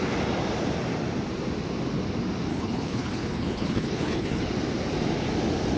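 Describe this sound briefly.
Ocean surf breaking on rocks in a steady rush, swelling a few times as waves come in, with wind buffeting the microphone.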